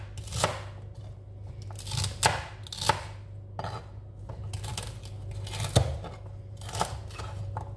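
Kitchen knife chopping celery stalks on a plastic cutting board: a dozen or so sharp, crisp cuts at an uneven pace, each ending in a knock on the board. A steady low hum lies underneath.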